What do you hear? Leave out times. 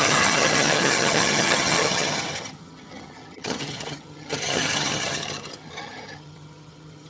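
Hornby Dublo 'Duchess of Atholl' OO-gauge model locomotive running on the track.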